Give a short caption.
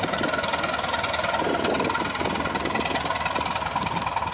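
A British Rail Class 205 'Thumper' diesel-electric multiple unit pulls away, its diesel engine running with an uneven low pulsing and a thin high whine that sinks slowly in pitch. It fades steadily as the train draws off.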